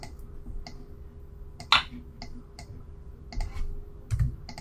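Computer mouse clicking: about ten scattered single clicks with a louder one about two seconds in.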